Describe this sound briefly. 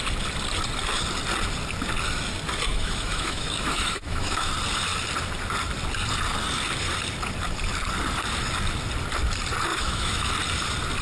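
Water splashing and lapping against a stand-up paddleboard as it glides, with paddle strokes dipping into the water.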